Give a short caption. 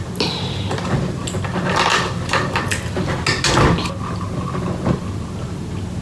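Mouth and handling noises: scattered small clicks and rustles as an insulated water bottle is picked up and opened.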